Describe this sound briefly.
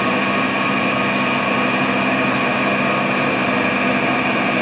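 Colchester Master 2500 geared-head lathe running steadily while turning a taper on a metal workpiece.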